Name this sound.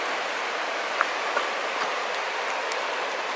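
water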